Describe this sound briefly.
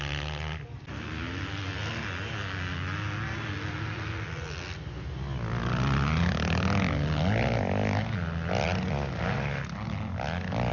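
Several motocross dirt bikes racing on the track, their engines revving up and down through the gears as they accelerate out of corners and over jumps, with loud swells as bikes pass close by.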